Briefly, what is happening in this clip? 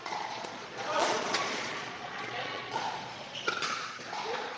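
Pickleball rally: irregular sharp pops of paddles striking the hollow plastic ball, with ball bounces on the court, over background chatter.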